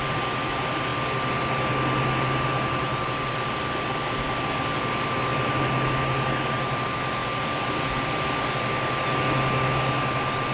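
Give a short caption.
Creality Ender 3 Pro 3D printer running a print.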